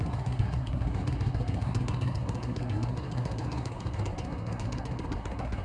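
A vehicle engine running close by: a loud, steady low rumble with a fine, rapid pulse.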